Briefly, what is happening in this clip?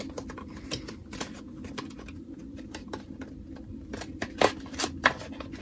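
Handling of a cardboard CD photobook and its disc on a tabletop: a string of light taps, clicks and rustles.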